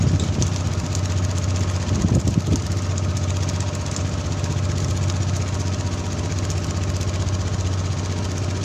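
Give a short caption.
Fishing boat's inboard engine running steadily with a low drone, under the hiss of water spray and the splashing sea. A few sharp knocks stand out.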